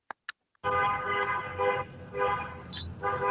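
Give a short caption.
A few sharp clicks.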